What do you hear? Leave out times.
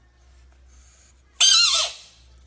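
Frog distress screams.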